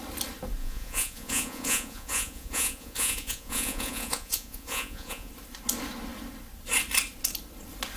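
Hair-cutting scissors snipping through a section of long hair held between the fingers: about a dozen short snips at an uneven pace, with two or three coming close together near the end.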